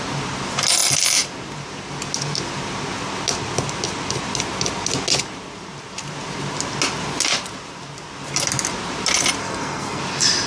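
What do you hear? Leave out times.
Scattered small metallic clicks and taps of tweezers and phone parts while an opened iPhone 5 is worked on: its metal shield and display assembly are being lifted off and set down.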